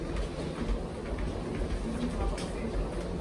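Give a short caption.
Steady low rumble of people walking through an airport terminal corridor, with faint indistinct voices and a few light clicks.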